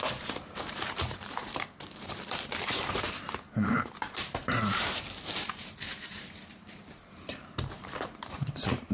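Thin plastic shrink wrap crinkling and tearing as it is peeled by hand off a cardboard booster box, in a run of short irregular crackles.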